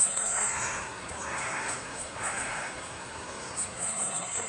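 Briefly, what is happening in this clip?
A river rushing over rocks, a steady hiss of running water.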